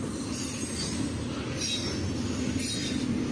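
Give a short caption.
Double-stack intermodal freight train passing close by: a steady rumble of steel wheels on rail, with a high-pitched wheel squeal that comes and goes and scattered clicks as wheels cross rail joints.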